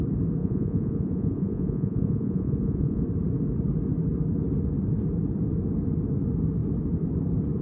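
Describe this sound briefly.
Steady low drone inside a jet airliner's cabin in flight: engine and airflow noise, even and unbroken.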